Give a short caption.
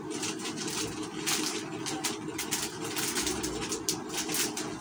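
Crinkling and clicking of plastic sachet strips being handled and hung on the wall, over a steady low hum.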